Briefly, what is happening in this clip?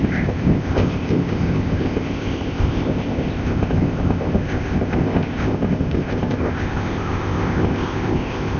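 Motorcycle taxicab's engine running steadily at road speed, with wind buffeting the microphone.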